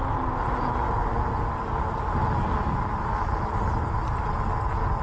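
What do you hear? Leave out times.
Riding noise from a fat-tire electric bike on pavement: wind buffeting the camera microphone over a steady tyre hum.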